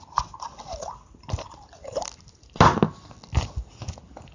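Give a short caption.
Homemade glitter slime being squished and pressed by hand, giving sharp wet crackles and pops.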